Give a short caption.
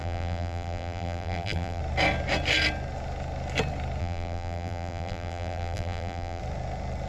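Steady low hum, with a few short clinks and clatters of a utensil against a pan as the steak is checked.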